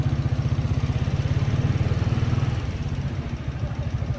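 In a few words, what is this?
motorcycle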